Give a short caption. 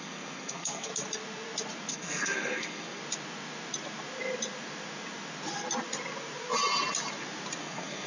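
Pen stylus tapping and clicking on a writing tablet during handwriting: irregular sharp ticks, some in quick clusters, over a steady background hiss.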